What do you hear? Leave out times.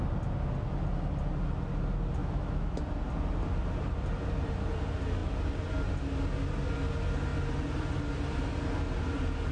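Tokyo Bay Ferry car ferry's engines running: a loud, steady low rumble.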